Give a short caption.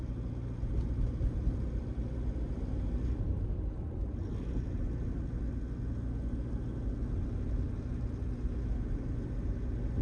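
Car driving at steady speed on an open road: a steady engine hum with tyre and road noise.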